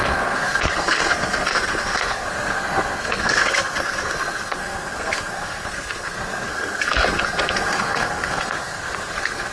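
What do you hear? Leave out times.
Dirt bike riding down a rough dirt trail: the engine runs at a steady low note while the bike knocks and rattles over the ground.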